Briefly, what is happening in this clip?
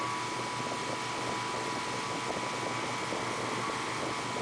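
Tow boat's engine running steadily at speed, with a constant whine and wind on the microphone.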